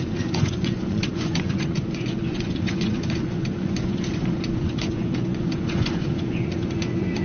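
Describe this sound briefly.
A truck's engine running steadily on the move, heard from inside the cab: a constant drone with a steady hum and frequent light rattles.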